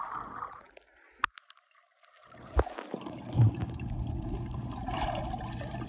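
Pool water sloshing and gurgling around people exercising in it. About 1 seconds in there are two sharp clicks. From about 2 seconds in, a steady low rumble runs under the water noise.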